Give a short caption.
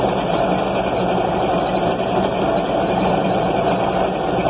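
Electric motor of a kite-line winding machine running steadily, spinning a spool as it winds kite line, with an even hum.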